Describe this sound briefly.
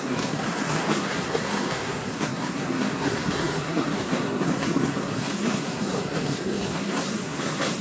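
Freight cars (boxcars and a tank car) rolling past, their wheels clicking steadily over the rails.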